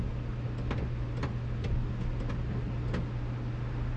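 A single thump, then several sharp clicks and taps spread over the next few seconds, from hands working at the car's doors and interior, over a steady low hum.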